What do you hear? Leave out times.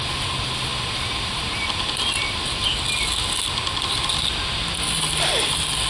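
Metal hand trowel scraping and clicking soil off the face of a flat stone grave marker, in irregular short strokes.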